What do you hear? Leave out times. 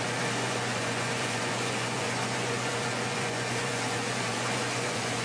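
Rice mill machinery running: a steady low motor drone with a fainter steady tone above it, over an even rushing noise, with no change in level.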